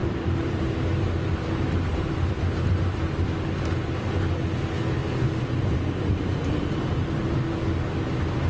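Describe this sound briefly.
KTM-31 (71-631) tram running along its track, heard from inside the driver's cab: a steady rumble of wheels and running gear with a constant hum.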